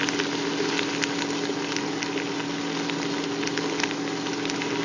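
Fettuccine Alfredo with broccoli sizzling in a pan as it is reheated, with scattered small crackling pops over a steady low hum.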